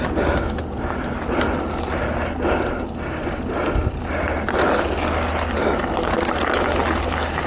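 Mountain bike rolling down a dirt and gravel trail: tyres crunching over the surface and the bike rattling, with scattered sharp knocks over bumps, a few louder ones about six seconds in and near the end, over a steady low rumble of wind on the microphone.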